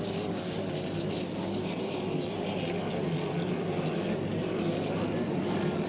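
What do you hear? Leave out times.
Racing inboard hydroplane engines of the 2.5-litre class running flat out, a loud steady drone whose pitch shifts slightly as the boats race the course.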